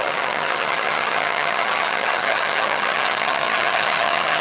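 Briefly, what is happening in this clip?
Two coupled pre-war diesel railcars, Katakami Railway Kiha 303 and Kiha 702, pulling slowly past with their diesel engines running.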